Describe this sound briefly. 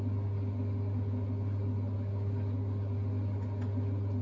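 1961 Hoover Keymatic 3224 washing machine running, its drum turning and tumbling wet laundry, with a steady low motor hum and a few faint ticks.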